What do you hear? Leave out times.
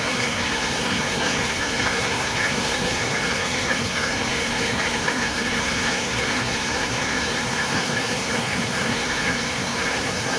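Hot cooking oil sizzling steadily in a frying pan, with a faint steady hum underneath.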